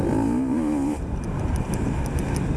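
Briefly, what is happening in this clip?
Motocross bike engine heard from on board, running hard and revving up and down over and over as the rider accelerates, shifts and backs off on the track.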